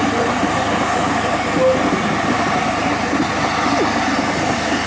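Aveling & Porter geared steam locomotive running slowly over yard pointwork: a steady mechanical running sound, with a few brief squeaks.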